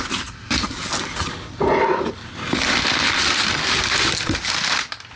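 Cardboard box flaps being folded open, then crumpled brown packing paper rustling and crinkling as a hand digs through it, the rustling heaviest from about three seconds in.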